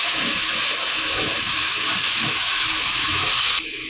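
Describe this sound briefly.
Vegetable strips sizzling in hot oil in a non-stick wok while a spatula stirs them, with a few light scrapes and clicks.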